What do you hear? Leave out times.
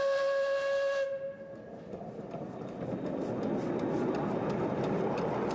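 Small steam locomotive's whistle blowing: two short toots.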